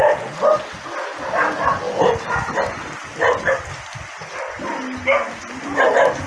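Young dogs barking and yipping in short separate calls while they play together, the loudest bark right at the start.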